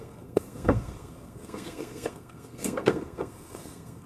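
Small hard-plastic clicks and knocks from the Mattel Masters of the Universe Origins Castle Grayskull playset as its toy throne is turned inwards, tripping the trapdoor mechanism: a sharp click about half a second in, another soon after, then a few softer knocks near the end.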